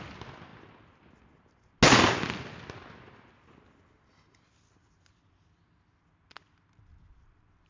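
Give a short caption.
Three loud bangs from Bonbridge Hua Liang 'Super Böller 3' Chinese firecrackers, each loaded with 2–4 g of flash powder and plugged with plaster and sawdust.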